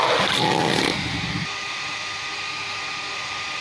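About a second of rustling handling noise, then a faint steady hum with a few thin tones.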